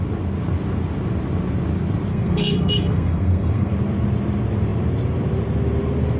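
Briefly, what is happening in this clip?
Manual car's engine running as it drives in traffic, heard from inside the cabin.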